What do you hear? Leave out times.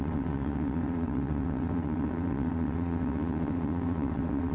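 Inside the passenger saloon of a Class 158 diesel multiple unit running at speed: a steady hum from the underfloor diesel engine, several even tones, over rumbling wheel and rail noise.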